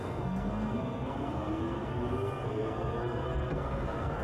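Barcelona Metro train accelerating through a tunnel: the electric traction motors whine, rising steadily in pitch as it gathers speed, over a steady rumble of wheels on rails. A single sharp click comes a little under three and a half seconds in.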